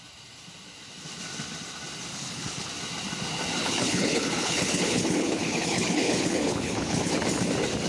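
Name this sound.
train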